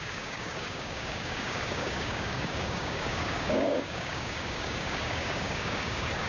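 Fast, meltwater-swollen river water rushing over falls, a steady full hiss that grows slightly louder. A brief lower sound cuts in about three and a half seconds in.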